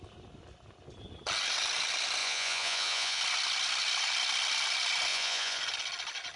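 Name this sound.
demolition hammer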